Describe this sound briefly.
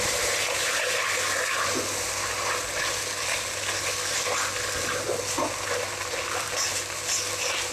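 Black plastic spatula stirring and scraping a wet mix of shredded chicken and yogurt in a non-stick pot, with soft scattered taps over a faint sizzle.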